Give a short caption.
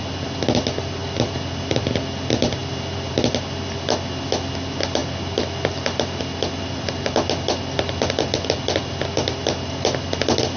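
Long fingernails tapping on a clear, hard flat pane.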